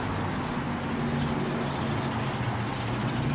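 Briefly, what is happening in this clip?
Motor vehicle engine running over a steady noise.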